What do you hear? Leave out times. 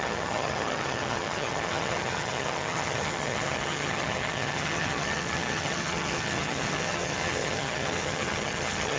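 Steady hum and rush of a standing Meitetsu electric train's rooftop air conditioners and auxiliary equipment, with a thin steady whine in it.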